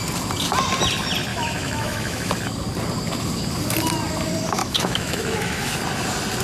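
Steady outdoor background with a few short, pitched animal calls and scattered sharp clicks and rustles, the sharpest about four and a half seconds in.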